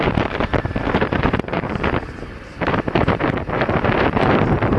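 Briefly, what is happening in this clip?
Wind buffeting the microphone of a camera mounted on a large adventure motorcycle riding a dirt road, with the engine and tyre noise underneath.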